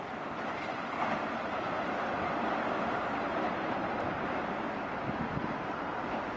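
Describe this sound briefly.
Metro-North electric multiple-unit commuter train running through the station express, with loud, steady wheel-and-rail noise.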